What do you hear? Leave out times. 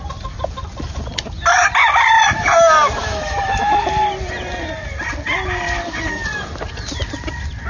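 Gamefowl roosters and hens calling.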